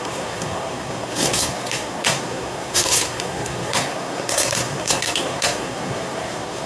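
Kitchen knife slicing through a handful of callaloo leaves held in the hand, cutting toward the thumb: a string of short, crisp cuts in small clusters, starting about a second in.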